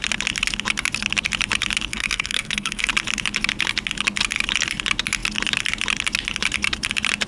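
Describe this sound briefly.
Fast, continuous typing on a Bakeneko mechanical keyboard with lubed Hyperglide Black linear switches on an FR4 plate and CRP keycaps: a dense stream of keystrokes.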